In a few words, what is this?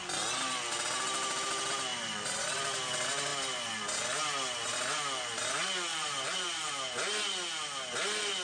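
motorcycle exhaust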